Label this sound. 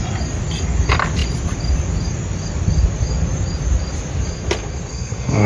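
cricket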